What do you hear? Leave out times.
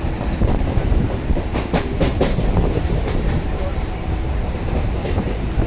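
Indian Railways suburban local train running at speed, heard from an open coach doorway: a steady loud rumble with clickety-clack of the wheels over rail joints, in clusters of quick clicks now and then.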